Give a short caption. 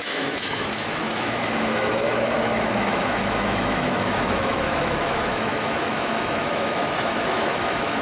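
Sheet-metal decoiler running as a steel coil unwinds into the processing machine: a steady mechanical drone with metallic clicks and knocks.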